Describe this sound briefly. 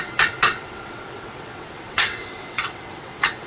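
Hammer driving a screwdriver against the metal top cap of a microwave oven magnetron clamped in a vise, knocking the cap loose. Sharp metallic strikes come singly and in quick runs of several blows, some with a short ringing after them.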